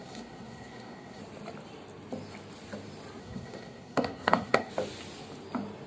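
Wooden spoon stirring potatoes and cluster beans in a pressure cooker, scraping and knocking against the pot. There are scattered clicks, and a quick run of loud clacks about three and a half to four and a half seconds in, over a faint steady hiss.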